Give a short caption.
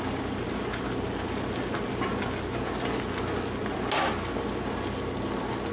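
Chocolate sugar-and-cocoa mixture at a rolling boil in a saucepan, bubbling and sizzling steadily while a wooden spoon stirs it with small scraping clicks.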